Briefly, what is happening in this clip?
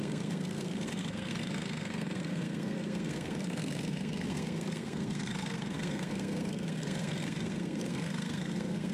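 Briggs & Stratton four-stroke kart engine running steadily at low speed, heard from close behind the seat.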